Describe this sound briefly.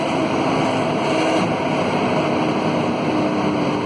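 Scania K230UB city bus underway, heard from inside the cabin: its Scania DC9 diesel and ZF Ecomat automatic driveline running, with whining tones that slowly rise and fall as the bus speeds up and slows.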